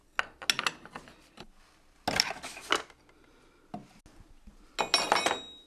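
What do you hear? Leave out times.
Irregular metal clinks, knocks and scrapes of hand tools on a steel drum-brake shoe clamped in a bench vise, as the handbrake lever is worked off the old shoe with a pry bar and hammer.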